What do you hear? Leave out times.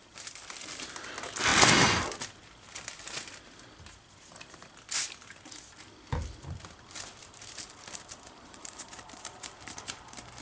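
Clear plastic zip-lock bag crinkling and rustling as it is handled and a foil-wrapped begonia leaf cutting is slipped inside.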